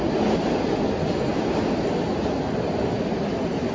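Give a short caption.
SEPTA Market–Frankford Line M-4 subway train approaching along an underground platform: the steady, loud noise of its wheels running on the rails in the tunnel.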